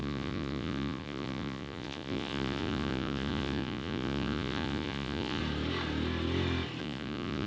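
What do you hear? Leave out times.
Yamaha FZ motorcycle's single-cylinder engine running while riding slowly over a rough dirt road, with a steady hiss alongside.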